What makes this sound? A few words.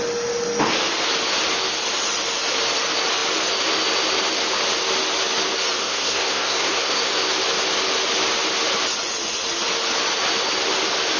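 table saw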